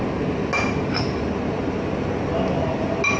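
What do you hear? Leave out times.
Metal spoon clinking against a glass bowl while dry gram flour and spice powders are mixed in it: about five light, ringing clinks.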